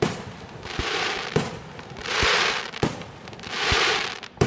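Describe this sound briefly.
Aerial fireworks display.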